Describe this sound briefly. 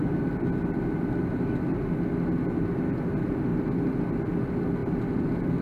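Steady drone of a jet airliner in flight, heard inside the cabin.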